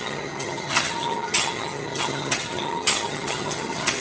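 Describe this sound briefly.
Automatic elastic cord knotting machine running.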